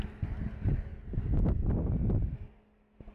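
Wind buffeting a phone microphone in irregular low gusts, loudest through the middle and dying down near the end, over a faint steady hum.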